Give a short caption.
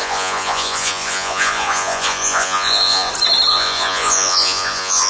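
Nature ambience fading in: birds chirping over a trickle of running water, growing steadily louder.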